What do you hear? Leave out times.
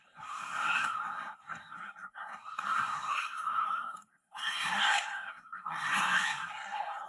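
A flock of domestic geese honking loudly and repeatedly, in bursts of many overlapping calls with short pauses between.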